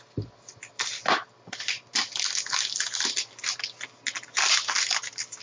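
A foil trading-card pack wrapper crinkling and tearing as it is pulled open by hand, in an irregular run of short crackles. A clear plastic card sleeve rustles briefly at the start.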